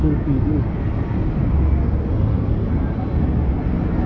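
Open-air plaza ambience: a steady low rumble with background voices of people nearby, a few brief bits of voice in the first second.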